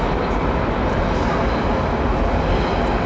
Soundscapes > Urban
Berlin - metro incomming sound
I recorded this while visiting Berlin in 2022 on a Zoom field recorder. Metro sounds.